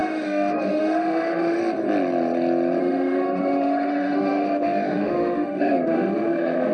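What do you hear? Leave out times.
Sprint motorcycle engines: one runs hard with its pitch climbing slowly.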